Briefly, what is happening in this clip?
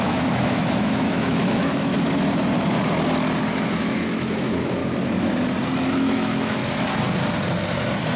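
A pack of quarter midget race cars running together, their single-cylinder Briggs & Stratton Animal engines making a steady, overlapping drone with no break.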